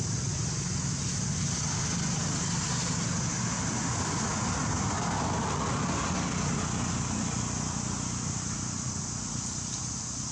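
Road traffic: a vehicle passing, a steady rumble and hiss that grows to a peak about five or five and a half seconds in and then slowly fades.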